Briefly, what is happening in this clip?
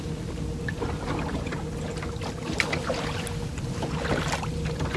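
Small fishing boat sitting on the water: light knocks and water lapping at the hull.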